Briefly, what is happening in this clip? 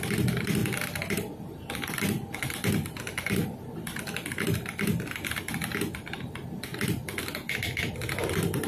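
Typing on a custom mechanical keyboard: Monstagear XOv2 aluminium case, brass plate, lubed and filmed Holy Boba tactile switches on 67 g springs, and PBT keycaps.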